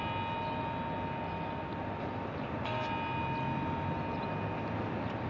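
Midnight New Year's chimes (campanadas) of the Puerta del Sol clock on a Spanish TV broadcast: two bell strikes about three seconds apart, each ringing on with several sustained tones. These are the strokes that pace the eating of the twelve grapes.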